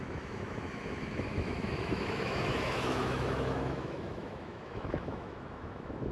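A vehicle passing: its engine noise swells to a peak about three seconds in, then fades.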